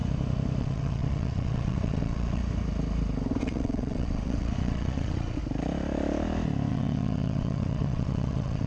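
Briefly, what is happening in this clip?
Yamaha YZ450F dirt bike's four-stroke single-cylinder engine running under way, its revs rising and falling repeatedly with the throttle.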